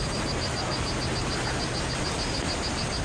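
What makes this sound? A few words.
insect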